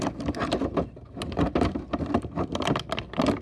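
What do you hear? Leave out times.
Clear plastic toy packaging crinkling and crackling in quick, irregular clicks as small plastic accessories are pushed and pried out of it by hand.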